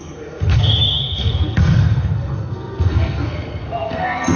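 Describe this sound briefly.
Indoor volleyball rally: the ball is struck by hands and forearms with sharp smacks, sneakers give short high squeaks on the hardwood floor, and players call out, all echoing in a large gym hall.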